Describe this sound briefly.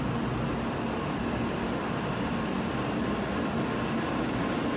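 N700A Shinkansen train pulling out of the station and accelerating. Its traction motor whine climbs steadily in pitch over a rolling rumble that gets louder.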